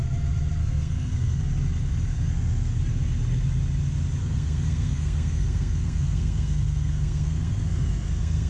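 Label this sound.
car engine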